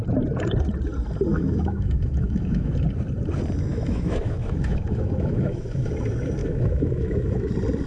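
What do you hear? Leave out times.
Underwater gurgling and bubbling of water against the camera, heard through its housing.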